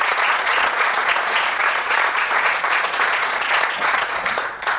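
Audience applauding, a dense patter of clapping that thins out near the end.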